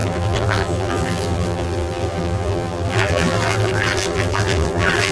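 Rubber boots wading through shallow mud and water: faint at first, then a run of short wet squelches and splashes starting a little past halfway through.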